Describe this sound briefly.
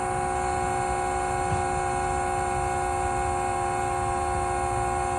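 A steady hum made of several held tones.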